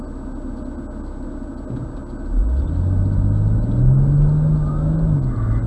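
BMW M240i's turbocharged straight-six engine heard from inside the cabin: a low steady rumble, then about halfway through the engine note climbs under acceleration, holds for a second or so, and drops back a step near the end.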